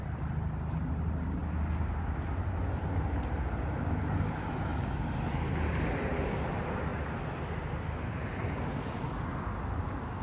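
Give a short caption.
Road traffic on a busy street.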